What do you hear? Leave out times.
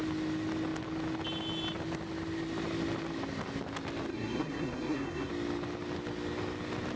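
Runner Kite 100cc scooter engine running at a steady cruising speed, its note drifting only slightly in pitch, with wind rushing over the microphone.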